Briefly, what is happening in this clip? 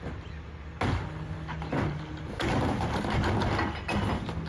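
Rear-loader garbage truck working a pickup: the diesel engine idles.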